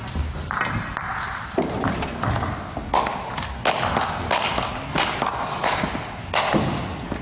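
Pool balls clicking and knocking against each other and the cushions, about ten sharp clacks spread unevenly, over the low hum of a large hall.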